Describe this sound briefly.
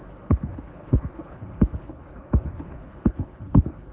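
Heavy rain hissing steadily on a car, heard from inside the cabin, with about a dozen irregular heavy thuds on the car body.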